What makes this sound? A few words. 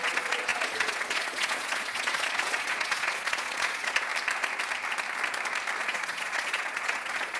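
applause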